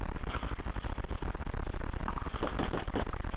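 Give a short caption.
Paintball markers firing in quick volleys of sharp pops.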